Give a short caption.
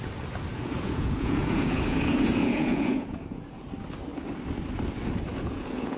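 Snowboard sliding over snow with wind buffeting the microphone.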